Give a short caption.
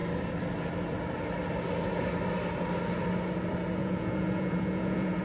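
Krone BiG X self-propelled forage harvester running while it chops silage corn.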